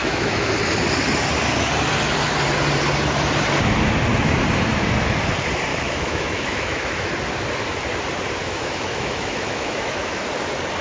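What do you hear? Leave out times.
Ferrari Roma's twin-turbo 3.9 L V8 heard over steady road and traffic noise.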